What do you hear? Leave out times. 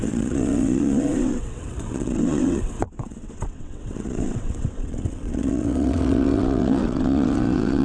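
Dirt bike engine revving hard and easing off again and again as it is ridden fast, its pitch climbing and falling with the throttle and gear changes.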